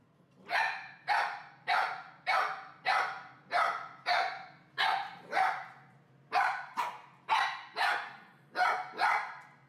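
A dog barking repeatedly, about fifteen short sharp barks at roughly two a second, stopping about nine and a half seconds in.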